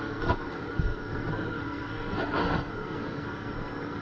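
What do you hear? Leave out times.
Steady drone of a fishing boat's engine carried across the water, with a few soft knocks from handling on the paddleboard.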